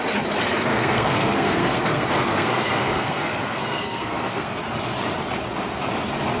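Big Thunder Mountain Railroad mine-train roller coaster running along its track, a steady noise of wheels on rails, loudest about half a second in.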